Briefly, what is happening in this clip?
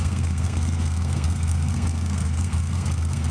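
Chevrolet Malibu G-body's carbureted engine running on a freshly fitted carburetor.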